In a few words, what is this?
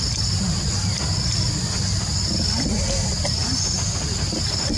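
insect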